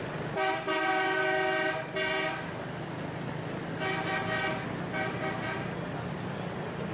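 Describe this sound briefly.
Vehicle horns honking in street traffic.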